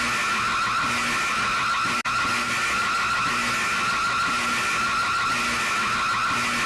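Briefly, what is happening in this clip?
Emergency alert system style alarm: a loud, harsh, steady screeching tone with a regular pulse running through it.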